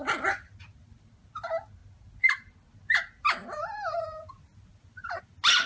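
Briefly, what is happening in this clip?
Yorkshire terrier barking: high, sharp barks at irregular intervals.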